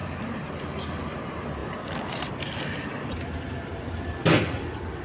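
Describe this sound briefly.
Steady outdoor background noise.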